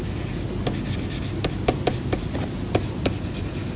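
Stylus writing on a tablet: faint, irregular taps and light scratches as handwritten words are put down.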